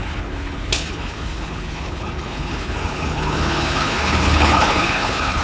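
A low, steady rumble that swells from about two and a half seconds in and eases near the end, with a single sharp click about half a second in.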